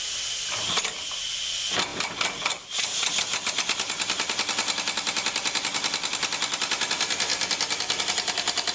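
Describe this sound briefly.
Shop-built model steam engine running on compressed air.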